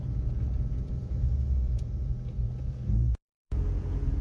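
Mazda RX-7's carburetted rotary engine running under way, heard from inside the cabin as a steady low drone mixed with road noise. About three seconds in, the sound drops out completely for a moment at an edit cut, then resumes.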